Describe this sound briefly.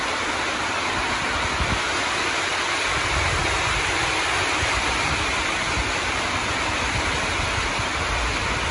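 Heavy rain pouring down steadily, an even hiss of rain on windows and a glass canopy roof.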